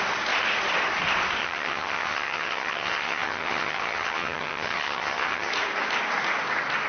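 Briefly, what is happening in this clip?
Audience applauding.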